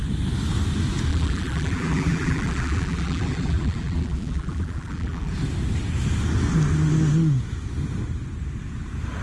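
Wind buffeting the microphone over small surf waves washing up the beach, a steady low rumble throughout. About six and a half seconds in, a person gives a short hum.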